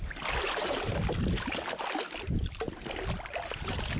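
Water splashing and sloshing in an ice-fishing hole as a burbot is hauled up on a setline, with many small irregular splashes.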